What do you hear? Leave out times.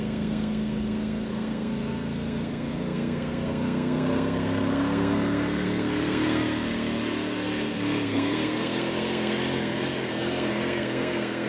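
Diesel pickup truck in a truck pull, its engine running hard under load as it drags a weight-transfer sled down the track.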